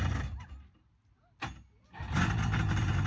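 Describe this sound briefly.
1995 Sea-Doo SPX two-stroke jet ski engine catching on its first start after oil was cleared from a crankcase flooded through a leaking rotary seal.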